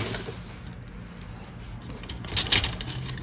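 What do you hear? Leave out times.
Hard plastic model kit parts being handled: sprues and fuselage halves clicking and tapping against each other and the cutting mat, in irregular clusters.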